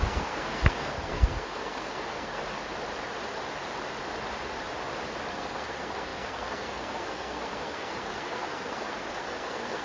Byker Bridge, Newcastle upon Tyne, UK - Ouseburn River
Walking Festival of Sound
13 October 2019
Ouseburn River
13 October, ~15:00